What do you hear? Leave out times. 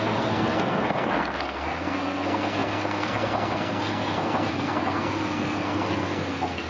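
Case crawler dozer's diesel engine running under load as it pushes rock and rubble.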